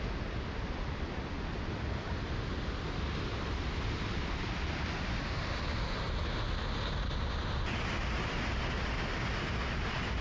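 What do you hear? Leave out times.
Wind buffeting the microphone: a steady rushing noise with a rumbling, uneven low end.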